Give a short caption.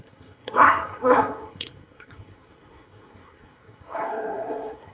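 A dog barking: two pairs of short barks.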